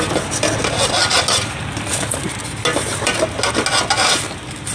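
Wire-mesh skimmer scraping and knocking against the inside of an aluminium stockpot as it scoops out boiled prawns. There are irregular scrapes with many sharp clicks, from metal on metal and the shells clattering.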